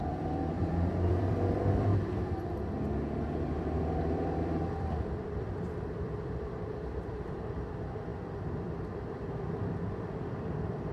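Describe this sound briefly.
A car's engine and road noise heard from inside the cabin as it drives.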